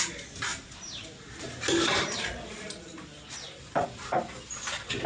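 Hard, clinking knocks as ceramic tiles are tapped and set into place on the wall, with a louder half-second scraping noise about one and a half seconds in and a run of quick sharp taps in the second half.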